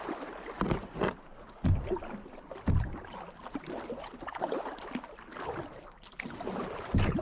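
Kayak paddle strokes splashing at an uneven pace against a stream's current, with water rushing past.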